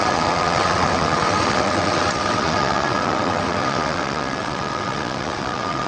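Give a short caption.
Container freight train's wagons rolling past on the rails: a continuous rumble of steel wheels on track.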